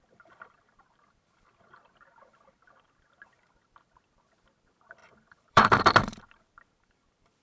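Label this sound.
kayak paddling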